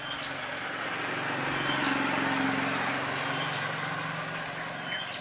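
A motor vehicle passing on the road: its engine and tyre noise build to a peak about halfway through and then fade away. Short high bird chirps repeat every second or two over it.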